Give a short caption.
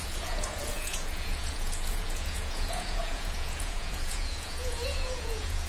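Fingers mixing and mashing wet boiled rice in a steel bowl, making many small, sticky wet clicks and squelches, with chewing in between, over a steady low hum.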